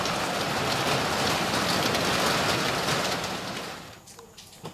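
Heavy rain falling steadily, which cuts out about four seconds in, leaving a few faint clicks and scrapes of a rice paddle in a rice cooker's pot.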